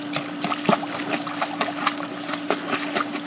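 Light, irregular splashing and water slaps as a small dog paddles in a swimming pool.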